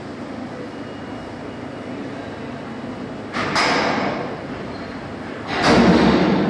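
Subway train standing at a station platform: a steady rumble with two loud, sudden bursts that each fade over about a second, the first about three and a half seconds in and the second, louder, about two seconds later.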